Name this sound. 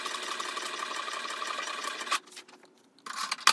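espresso machine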